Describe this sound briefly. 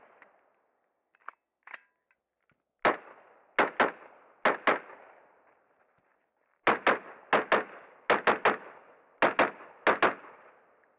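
AR-style semi-automatic carbine firing a stage: about two dozen sharp rifle shots in quick pairs and short strings.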